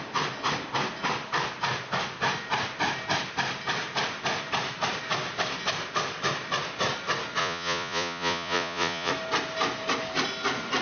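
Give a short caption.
Norfolk & Western Class J 611, a 4-8-4 steam locomotive, passing close by under power, its exhaust chuffing in a quick, even beat. After the engine goes by, the beat gives way to the rumble and clickety-clack of the passenger cars rolling past.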